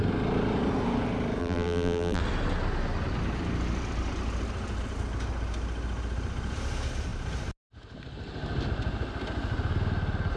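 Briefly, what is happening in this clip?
Motorcycle engine running while riding, with road and wind noise over the camera microphone.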